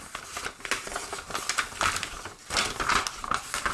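A folded paper zine being unfolded by hand: soft, irregular paper rustling and crinkling with small crackles as the folds open out.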